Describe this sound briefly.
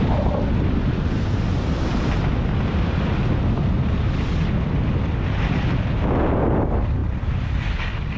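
Wind buffeting the action camera's microphone at downhill skiing speed, about 45 km/h, as a loud, steady low rumble.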